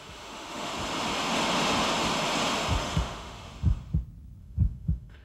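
A rushing swell of noise rises and fades, then slow low thuds in pairs, about one pair a second, like a heartbeat.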